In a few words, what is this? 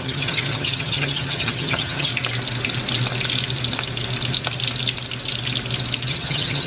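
deep frying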